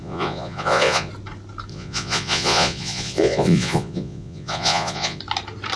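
A clear plastic accessory bag rustling and crinkling as it is handled, along with light knocks of cardboard packaging, in three irregular bursts.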